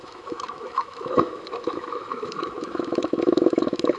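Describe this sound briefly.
Muffled underwater water noise heard through an action camera held just below the surface: sloshing and gurgling that swells and fades, with scattered sharp clicks and a faint steady whine.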